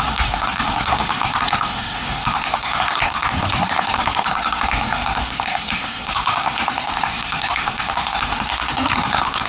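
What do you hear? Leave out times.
Fast typing on a split mechanical keyboard with clear cases and purple keycaps: a dense, continuous stream of key clicks and clacks.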